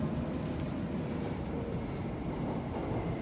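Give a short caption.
Bombardier C951 metro car running through a tunnel, heard from inside the passenger cabin: a steady rumble of wheels on rail with a faint high steady whine.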